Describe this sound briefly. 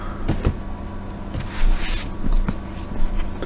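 Books being handled: several light knocks and taps.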